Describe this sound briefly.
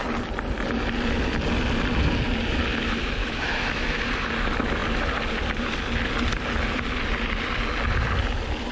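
Wind buffeting the microphone and mountain bike tyres rolling over a dirt road.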